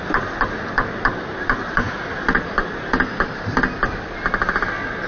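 Table tennis rally: the ball clicks back and forth off rackets and table, about three hits a second. Near the end it falls dead and bounces to rest in a quick run of ever closer, fading bounces.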